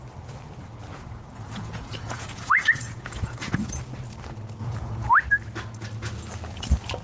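A dog giving two short, high yips about two and a half seconds apart, each rising sharply in pitch, with a dull thump near the end.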